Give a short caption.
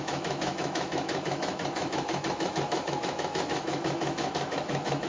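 CNY E960 computerized embroidery machine stitching a design in its hoop: a fast, even needle rhythm at a steady speed.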